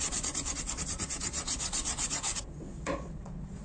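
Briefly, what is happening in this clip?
Hand-sanding a stainless steel knife blade clamped in a vise with abrasive cloth.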